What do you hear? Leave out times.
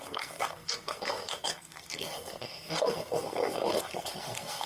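A French bulldog eating from a bowl: a steady, irregular run of short chewing and mouth smacks.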